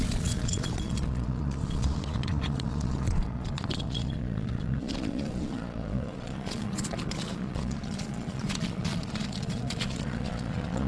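Climbing hardware on a tree climber's harness jangling and clicking, with scrapes of gloves and gear against rough pine bark, over the steady low hum of an engine running below, which the scene points to the 16-ton rough-terrain crane. The hum drops noticeably partway through.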